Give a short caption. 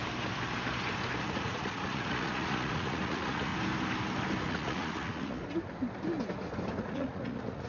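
Small diesel locomotive on a 15-inch gauge railway, its engine running at a steady note as it hauls passenger coaches past, with some rail noise from the wheels.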